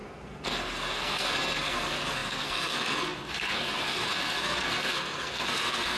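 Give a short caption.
Curtain being drawn open along its rod.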